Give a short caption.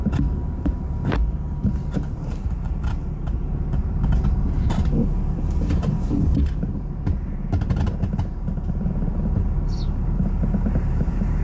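Steady low rumble with scattered sharp knocks and clicks from handling a rifle-mounted scope camera, under a faint steady high tone.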